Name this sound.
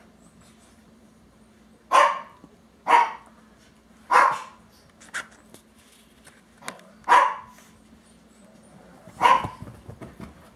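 dog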